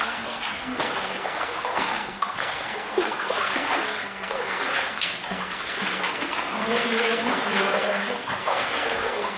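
Footsteps splashing through shallow water as several people wade along a cave passage, an uneven run of sloshes and splashes.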